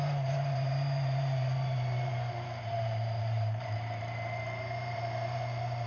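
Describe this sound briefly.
Engine of an open-wheel formula racing car heard from its onboard camera at speed.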